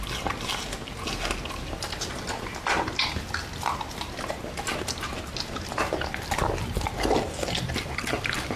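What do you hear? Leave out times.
A German Shepherd–Chow Chow mix dog chewing and crunching chunks of raw meat from a glass bowl, with many small wet bites and clicks.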